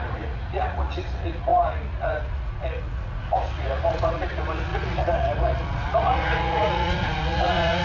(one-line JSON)
{"title": "Silverstone Circuit, Towcester, UK - british motorcycle grand prix ... 2021", "date": "2021-08-27 14:10:00", "description": "moto grand prix free practice two ... maggotts ... dpa 4060s to MixPre3 ...", "latitude": "52.07", "longitude": "-1.01", "altitude": "158", "timezone": "Europe/London"}